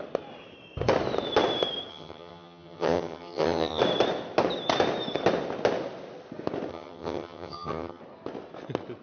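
Fireworks going off in quick succession: sharp bangs in two dense clusters with scattered single bangs around them, and short high whistling tones among the bursts.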